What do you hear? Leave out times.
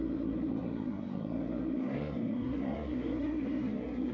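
Dirt bike engine under way on a trail, its pitch rising and falling over and over as the throttle is opened and rolled off.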